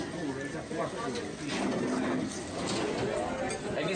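Indistinct voices of people talking in the background, with no single clear speaker.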